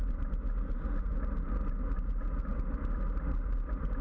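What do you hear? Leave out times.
Steady wind rush and low road rumble on a GoPro mounted on a road bike riding at speed, loud and unbroken.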